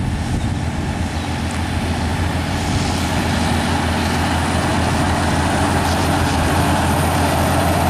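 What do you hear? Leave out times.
Claas Axion tractor engines with straight-pipe exhausts running steadily under load, pulling seed drills.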